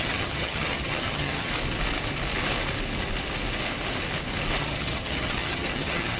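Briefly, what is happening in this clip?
Heavy rain beating steadily on a moving car's windshield and roof, heard from inside the cabin, over the low hum of the engine and tyres.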